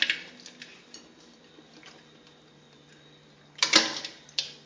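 Spatula scraping and knocking against a metal wok while stir-fried frog is scooped out onto a plate: a sharp clatter at the start, then another burst of scraping and clinks about four seconds in.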